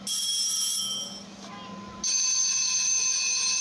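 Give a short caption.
Electric bell ringing in separate rings that start and stop abruptly.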